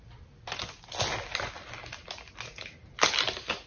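Packaging being handled and crinkled, in irregular crackly bursts that start about two-thirds of a second in and are loudest about a second in and again about three seconds in.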